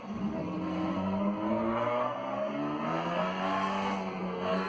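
Nissan Altima 3.5-litre V6 with the muffler deleted and the factory catalytic converters kept, accelerating hard, its loud exhaust note rising in pitch and then rising again about three seconds in.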